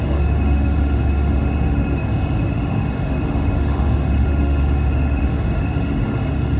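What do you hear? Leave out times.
Cabin noise inside an Airbus A319-112 climbing out after takeoff: its CFM56 turbofan engines make a steady deep rumble with several held whining tones over the rush of air.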